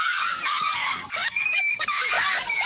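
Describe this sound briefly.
Dogs barking and yelping in alarm at a life-size toy tiger, a rapid string of short, high cries.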